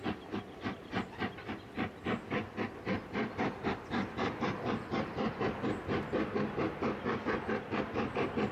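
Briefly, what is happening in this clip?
Black 5 steam locomotive chuffing.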